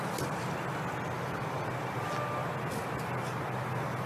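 Steady low outdoor background rumble with one sharp click about half a second in.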